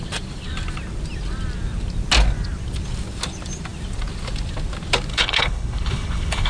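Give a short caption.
Dry grass stalks rustling and crackling as a tangled clump is pulled apart and shaken out, with a few sharp clicks and snaps.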